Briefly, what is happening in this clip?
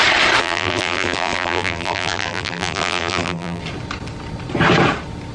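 Small household items being handled and put away on a dresser.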